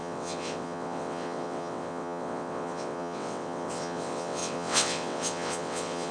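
Climbing hardware on a harness (carabiners and protection) clicking and clinking a few times as a climber moves, with the sharpest clink about four and a half seconds in, over a steady background rush.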